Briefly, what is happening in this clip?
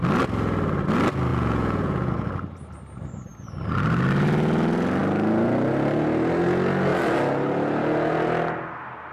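Mercedes-Benz S500 coupé's twin-turbo V8 through a MEC Design aftermarket exhaust in its 'Earthquake' sound setting.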